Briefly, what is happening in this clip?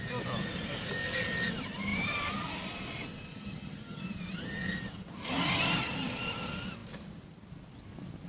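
Electric motor and gearbox of an RC scale crawler truck whining faintly as it climbs out of a creek and up a grassy bank, the pitch rising and falling with the throttle.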